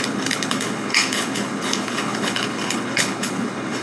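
Small clicks and taps of batteries and their packaging being handled, with one sharp click about a second in and a couple of fainter ones around three seconds.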